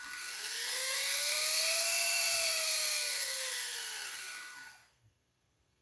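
Small DC motor spinning a plastic propeller as a potentiometer sets its speed: its whine rises in pitch as it speeds up to a peak about halfway, then falls as it slows and stops a little after four and a half seconds in. A faint steady high whine runs alongside.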